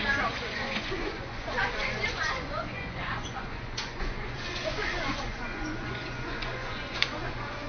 Zhongshan Rd., East Dist., Chiayi City - Checkout
in the Convenience stores, Sony PCM D50 + Soundman OKM II